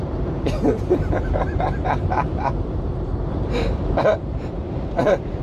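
A man's short non-word vocal sounds, with a quick run of them about one and a half seconds in and a couple more near the end, over a steady low background rumble.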